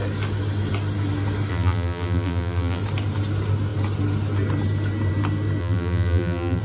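A kitchen appliance motor hums steadily, with a few light clicks and knocks of kitchen utensils scattered through it.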